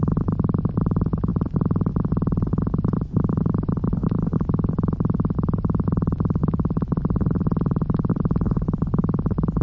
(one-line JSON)
{"title": "Hibiscus Rosa Sinensis, Botanical Gardens", "date": "2011-07-09 16:08:00", "latitude": "56.95", "longitude": "24.06", "altitude": "12", "timezone": "Europe/Riga"}